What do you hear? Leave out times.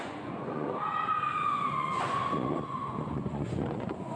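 Maurer Söhne spinning roller coaster car running along its track: a steady rumble with rattling clicks from the wheels.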